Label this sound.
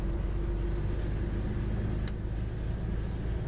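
truck engine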